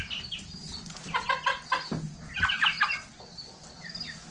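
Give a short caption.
A flock of chickens clucking and calling, many short calls overlapping, with a few sharp knocks in between.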